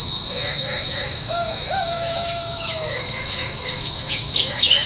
綠屋民宿, 桃米里Puli Township - Early morning
Early morning, Cicada sounds, Frogs chirping, Bird call
Zoom H2n MS+XY